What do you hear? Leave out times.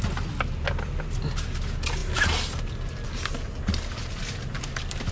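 Scattered light clicks and knocks as the cloth door of a folding camp kitchen cabinet is opened and the items inside are handled, over a steady low hum.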